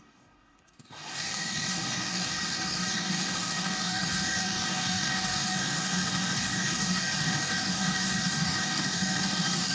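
Cordless drill running steadily as it bores a hole through the metal shell of a fire extinguisher. The motor starts about a second in and holds one even pitch.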